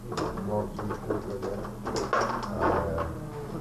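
Rod hockey game in play: metal control rods sliding and spinning, with rattling clicks and clacks from the players and puck. A sharp clack a little over two seconds in is the loudest.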